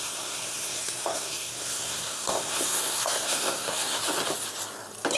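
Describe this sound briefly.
Beef and vegetables stir-frying in a hot wok, a steady sizzle as they are stirred and tossed with a wok utensil, with a few sharp clicks scattered through.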